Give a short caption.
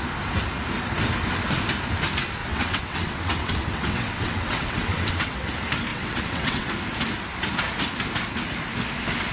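Electric passenger trains passing at speed: a steady rail rumble with wheels clacking over rail joints and many sharp clicks.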